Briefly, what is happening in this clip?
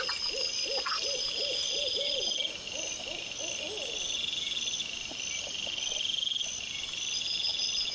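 Crickets chirping in a regular repeating pattern.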